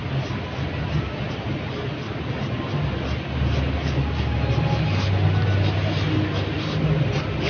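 Graphite pencil scratching faintly on drawing paper in many short, light strokes, over a low steady hum.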